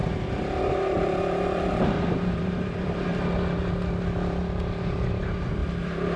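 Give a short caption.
Motorcycle engine running steadily while riding.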